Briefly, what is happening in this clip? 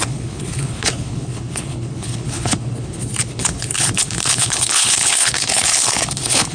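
Trading cards tapping and clicking a few times as they are handled.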